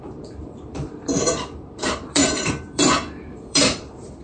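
Metal spoon and fork clinking and scraping against a bowl and plate while eating, about five short knocks over three seconds.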